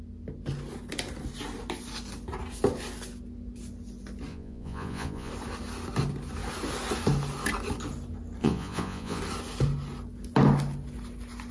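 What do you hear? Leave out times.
Hands opening a cardboard shoe box and handling a pair of flat shoes and a cloth dust bag: rustling and scraping with scattered light taps and knocks.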